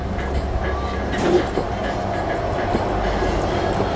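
Steady low background rumble with a faint hum and a few faint clicks.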